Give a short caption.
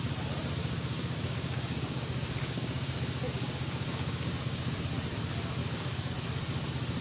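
A steady low mechanical hum over an even hiss, unchanging throughout, like a running engine heard nearby.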